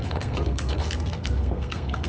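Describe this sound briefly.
French bulldog eating soft raw beef and salmon tartare: steady wet chewing, smacking and licking, with many small clicks throughout.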